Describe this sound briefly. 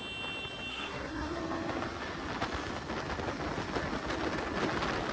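Motorcycle under way, a KTM 250 Duke's single-cylinder engine under heavy wind rush over the microphone.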